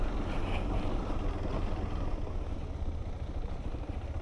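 KTM 390 Adventure's single-cylinder engine running as the motorcycle rides a wet dirt trail and slows down, a steady low rumble mixed with tyre and road noise.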